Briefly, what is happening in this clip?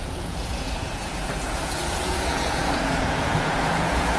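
Road traffic on a rain-wet street.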